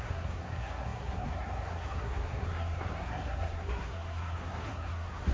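Water running down the glass face of a tall wall fountain, a soft even wash, over a steady low rumble.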